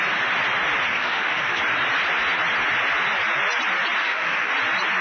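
Large audience applauding in a dense, steady clatter that does not let up.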